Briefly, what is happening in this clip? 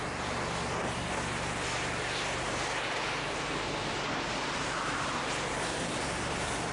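Pressure washer spraying water onto a car's body, a steady hiss that swells and fades as the spray sweeps over the panels, with a steady low hum underneath. The car is being pre-rinsed to cool its sun-heated paint.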